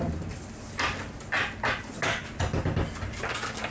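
Playing cards being shuffled and dealt onto a wooden tabletop: a string of sharp, irregular taps and knocks, the loudest about a second in and just before the end.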